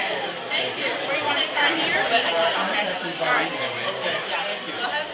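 Indistinct chatter of several people talking at once in a large indoor room, with no one voice standing out.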